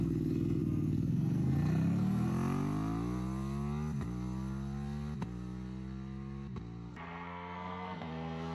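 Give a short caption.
Ducati Streetfighter V2's 955 cc Superquadro L-twin pulling hard away from a standstill.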